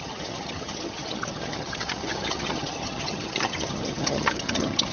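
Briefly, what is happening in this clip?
Steady rain dripping and trickling.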